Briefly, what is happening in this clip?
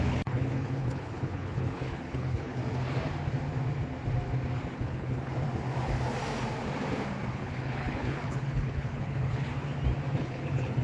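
Inside a heavy truck's cab on the move: a steady low diesel engine drone under road noise.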